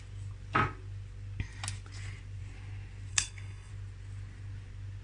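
Card stock being handled: a soft paper rustle about a second in, a couple of light clicks near two seconds and a sharper tap past the three-second mark, over a low steady hum.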